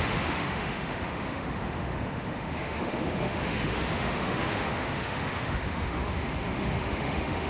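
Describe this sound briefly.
Ocean surf breaking and washing up a sandy beach.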